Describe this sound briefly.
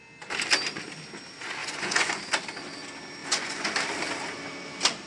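Ricoh Aficio MP 5002 office copier running a two-sided copy job.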